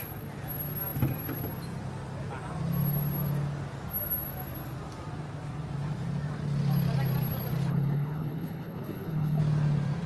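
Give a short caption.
Busy city street ambience: motor traffic running past and the chatter of a crowd of pedestrians, steady throughout.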